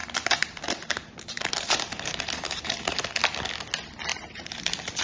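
Trading-card pack wrapper crinkling and tearing as it is opened by hand, a dense irregular run of crackles.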